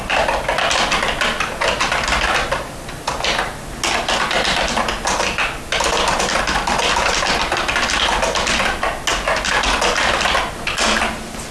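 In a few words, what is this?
keyboard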